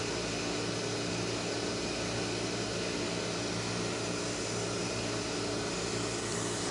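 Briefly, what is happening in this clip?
Steady machine hum and hiss of a plasma etch system's pumps and equipment running.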